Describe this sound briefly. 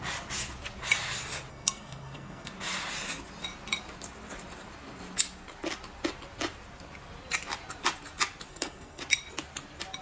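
Eating sounds: wooden chopsticks clicking and scraping against a ceramic rice bowl, many small sharp clicks.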